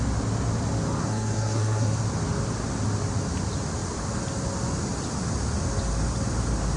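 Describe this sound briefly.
Outdoor ambience: a steady low rumble with a light hiss over it and a few faint high ticks.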